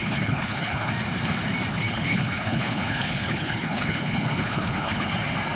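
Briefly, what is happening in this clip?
Combine harvester with a maize cutter header running steadily as it harvests dry standing maize: engine and threshing machinery.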